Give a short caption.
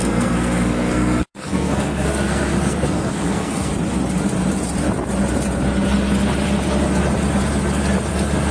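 Auto-rickshaw engine running steadily as it drives along a road, with road and wind noise throughout.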